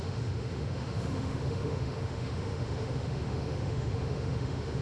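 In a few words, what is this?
bus engine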